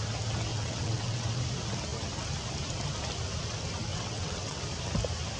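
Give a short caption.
Steady rain falling on leaves, with a low rumble underneath and a few sharp ticks scattered through it.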